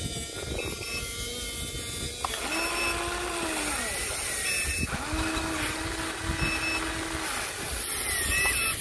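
Electric motors of a radio-controlled model excavator whining as the boom and arm move, in two stretches of a couple of seconds each, the pitch sliding at the start and end of each, over a low steady rumble.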